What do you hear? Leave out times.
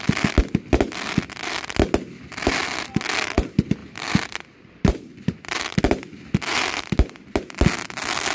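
A multi-shot consumer firework cake firing.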